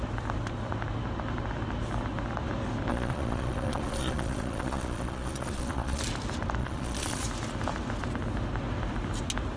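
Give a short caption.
Steady road and engine rumble inside a moving car's cabin.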